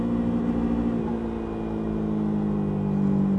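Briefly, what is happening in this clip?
Yamaha YZF-R3's stock 321 cc parallel-twin engine and exhaust under way.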